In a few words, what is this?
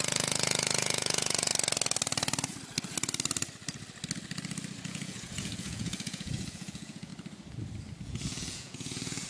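go-kart engine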